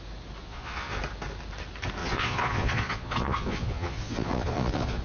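Paper rustling and crinkling as a printed booklet is handled, with two sharper crackles about two and a half and three and a half seconds in.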